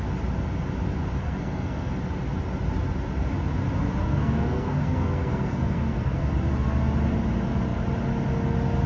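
Underfloor diesel engines of a Class 166 diesel multiple unit running with a low rumble, heard from inside the carriage. About halfway through the engine pitch rises as they rev up, and the sound grows gradually louder.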